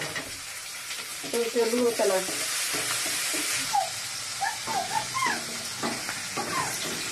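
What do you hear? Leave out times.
Sliced onions frying in hot oil in a steel kadai, sizzling as they are stirred with a wooden spatula; they have just gone into the oil.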